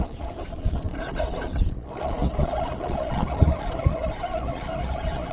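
Spinning reel being cranked to bring in a hooked fish, its gears giving a steady whir, with scattered low knocks from the rod and reel being handled.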